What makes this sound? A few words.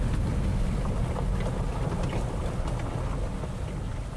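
wind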